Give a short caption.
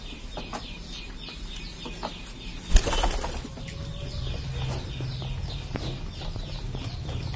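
Racing pigeons in a loft.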